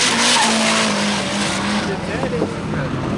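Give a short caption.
Cars on a race track running past one after another, their engine notes rising and falling several times, with tyres squealing as they slide.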